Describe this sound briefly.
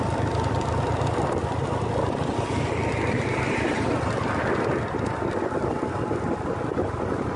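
Vehicle engine running while driving, with wind noise on the microphone.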